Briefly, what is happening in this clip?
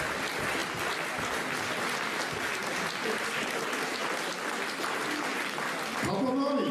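Audience applauding steadily after a live band finishes.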